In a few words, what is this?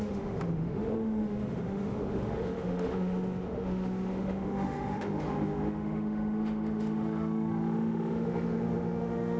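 race car engine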